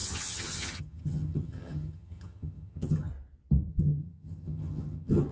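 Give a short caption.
Aerosol spray-adhesive can hissing steadily as glue is sprayed onto an OSB stair tread.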